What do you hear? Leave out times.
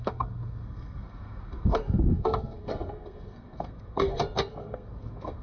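Adjustable wrench working the motor-mount nuts on a condenser fan grille: scattered metallic clicks and clinks, coming in small bunches.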